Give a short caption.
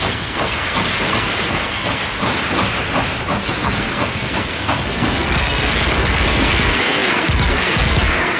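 Steam locomotive hissing as it vents steam, with rapid bursts of rifle and machine-gun fire.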